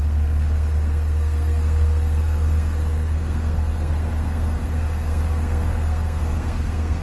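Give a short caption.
International DT466E inline-six turbo diesel of a 2004 Blue Bird 3800 school bus running at highway cruising speed, heard from the front of the cabin: a steady low drone over road noise.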